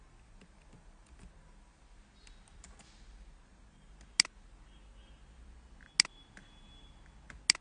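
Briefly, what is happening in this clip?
Computer mouse clicking.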